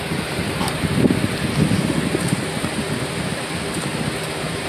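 Box fan running with a steady whooshing hum. Rustling and a soft thump about a second in, as the phone filming is handled close to the microphone.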